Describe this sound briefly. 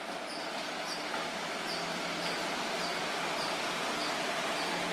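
WAP-4 electric locomotive and Duronto express coaches passing through: the locomotive's hum and the train's rush build to a peak and ease off as the coaches roll by, their wheels clicking evenly over the rail joints.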